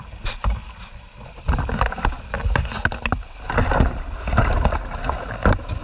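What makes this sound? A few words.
vegetation scraping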